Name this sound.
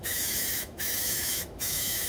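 spray paint can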